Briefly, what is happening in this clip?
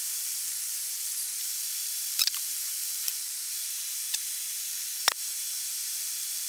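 Steady high-pitched hiss of Airbus A320 flight-deck background noise during a taxi.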